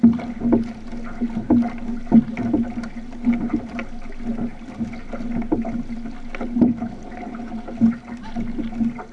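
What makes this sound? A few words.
canoe paddling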